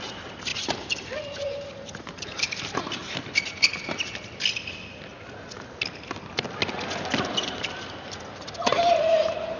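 A tennis rally on a hard court: rackets striking the ball back and forth as sharp hits about a second or more apart, with brief squeaks of tennis shoes on the court between them.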